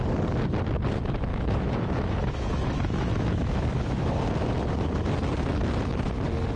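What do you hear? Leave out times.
Heavy wind noise buffeting the onboard microphone at track speed. Under it, the Aprilia RSV4 RF's V4 engine pulls hard, its pitch rising and falling with the revs through the gears.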